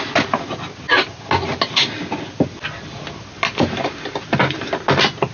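Irregular sharp clicks and light knocks of a small plastic cooling fan and its metal wire grille being handled, fitted and screwed onto a plywood panel, the loudest clacks about three and a half to five seconds in.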